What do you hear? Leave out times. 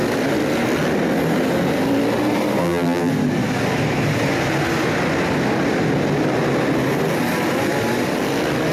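A pack of flat-track racing motorcycles running hard on a tight indoor short track, engines revving up and down continuously, with individual bikes passing close in clear rising and falling sweeps in pitch.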